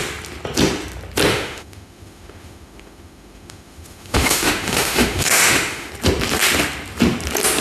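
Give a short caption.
Hands squeezing and kneading a large mass of slime mixed with foam beads.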